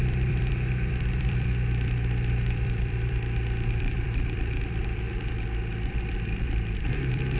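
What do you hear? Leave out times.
Motorcycle engine running steadily at cruising speed along a winding road. Its note shifts in pitch a few times as the throttle or gear changes.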